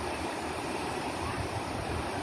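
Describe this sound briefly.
Swollen flood river rushing through a bridge's piers.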